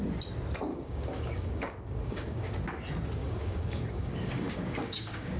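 Steady low rumble with a few soft knocks and clicks: someone crossing a room and opening a front door.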